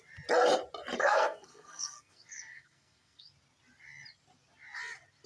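A dog barks twice, loudly, about a second apart, followed by a few faint short sounds near the end.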